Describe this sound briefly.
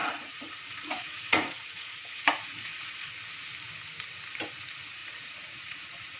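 Radish slices sizzling in hot oil in a kadai while a steel spatula scrapes and taps the pan, stirring them at irregular intervals.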